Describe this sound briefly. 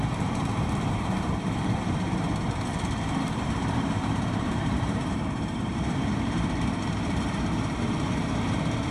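Case IH 7230 combine harvester running in a wheat field: a loud, steady drone of its engine and machinery.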